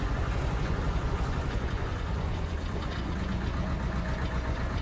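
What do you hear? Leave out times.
Allis-Chalmers 5020 compact tractor's engine running steadily while it carries a round bale on the front-loader bale spear.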